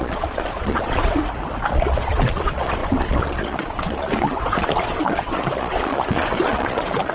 Misery Bay, Manitoulin Island, ON, Canada - Misery Bay summer midday
Warm summer day at Misery Bay. Waves on rocky shoreline. Zoom H2n with EQ/levels postprocessing.
Burpee and Mills, ON, Canada, 10 July 2016